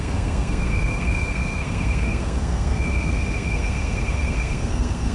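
Crickets in a tree trilling, one steady high-pitched trill that breaks off briefly about three times, over a low background rumble.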